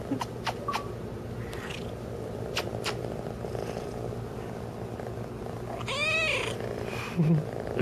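Three-month-old orange tabby kitten purring steadily. About two-thirds of the way through it gives one loud meow that rises and falls in pitch, followed by two brief low sounds. A few light clicks come in the first half.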